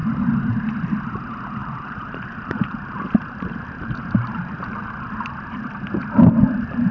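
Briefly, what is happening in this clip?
Muffled underwater sound picked up by a submerged camera: a steady watery rush broken by irregular soft knocks and thumps from water movement and handling of the camera.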